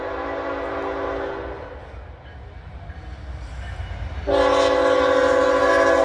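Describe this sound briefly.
Air horn of a CSX GE ET44AH locomotive sounding a chord in two long blasts.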